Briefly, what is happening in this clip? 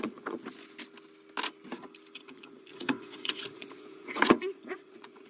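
Irregular clicks, knocks and rustles of hands working a bench belt-and-disc sander to change its belt, ending with the abrasive sanding belt being pulled off the rollers. A faint steady hum runs underneath.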